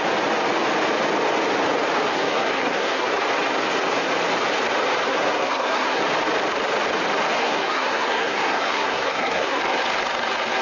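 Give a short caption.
Helicopter coming in to land, its turbine and rotor noise a loud, steady rush.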